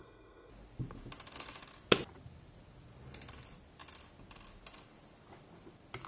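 Plastic clicks and rattles of a mechanical keyboard being taken apart by hand, with one sharp click about one and a half seconds in and a few scattered clicks later.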